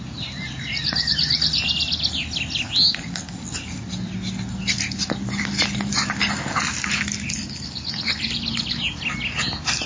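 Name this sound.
bird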